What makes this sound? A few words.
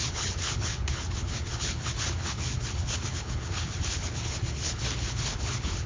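paint brush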